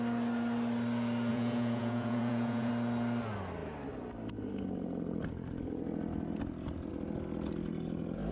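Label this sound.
leaf blower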